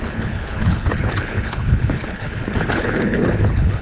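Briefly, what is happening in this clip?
Mountain bike ridden fast down a dirt trail: tyres rolling and crunching over dirt and gravel, with frequent rattles and knocks from the bike over bumps, and wind rumbling on the microphone.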